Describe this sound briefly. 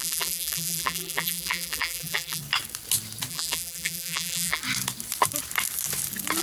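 Small wood fire crackling under a stick grill.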